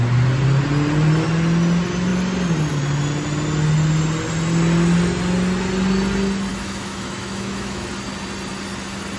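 Mercedes-Benz C63's 6.2-litre V8 through a Fi-Exhaust valved cat-back, its note climbing slowly in pitch under acceleration. It dips once near three seconds in, like an upshift, climbs again, then holds a steady, slightly quieter tone for the last few seconds.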